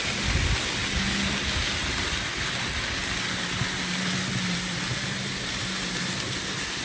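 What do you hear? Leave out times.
N scale model trains running around the layout: a faint motor hum that comes and goes over a steady hiss.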